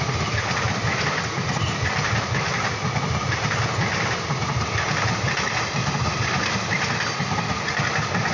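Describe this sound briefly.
An Indian Railways WAG-5P electric locomotive hauling a passenger train past.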